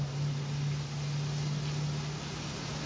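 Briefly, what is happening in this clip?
Steady outdoor traffic noise.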